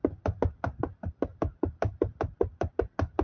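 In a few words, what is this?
knocking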